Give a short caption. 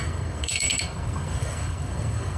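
Steel parts of a milling machine's gear-type oil pump clinking against each other and the vise as they are handled and set down.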